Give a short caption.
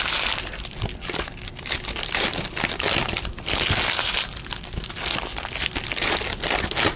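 Foil trading-card pack wrappers crinkling and tearing as packs are pulled open by hand, in irregular rustling bursts.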